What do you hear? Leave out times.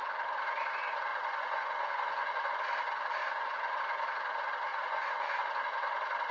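Recorded diesel multiple unit engine sound played through the tiny speaker of a Bachmann Class 105 DMU model's Loksound sound decoder.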